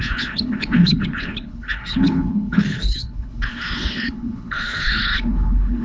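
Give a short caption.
Cockatiel calling in a long run of short chirps and squawks in quick, irregular succession, with a few brief whistled notes among them.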